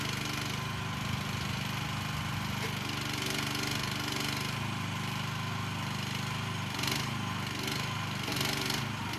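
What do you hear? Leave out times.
AGT QH13R mini excavator's 420cc single-cylinder gas engine running steadily while the boom, arm and bucket are worked.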